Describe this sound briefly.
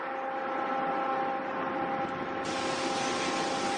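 Autec Evolution soft-touch car wash machine running: spinning foam brushes sweep a car under water spray, with a steady whine of several tones from the machinery.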